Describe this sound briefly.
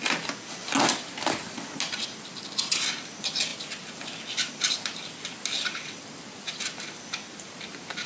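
A kitten playing with its claws against fabric and a wooden floor: scattered scratching, rustling and light clicks.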